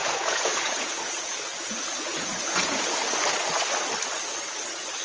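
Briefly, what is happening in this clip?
Water splashing and trickling against the hull of a small wooden boat.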